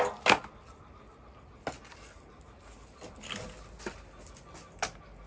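Firewood logs knocking: two loud wooden knocks close together near the start, then a few lighter knocks about a second apart.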